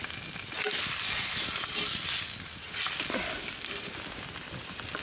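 Eggs sizzling as they fry in a frying pan on a campfire, while a wooden spatula scrapes under them and turns them over. There is one sharp knock about half a second in.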